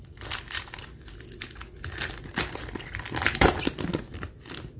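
Wrapper of a 2020 Topps Gold Label baseball card pack being torn open and crinkled by hand. Irregular crackling throughout, loudest about three and a half seconds in.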